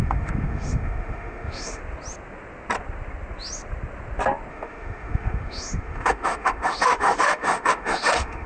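Hacksaw cutting through a bamboo pole: a few separate strokes, then a quick run of about five strokes a second for the last couple of seconds. Small birds chirp in short rising calls throughout.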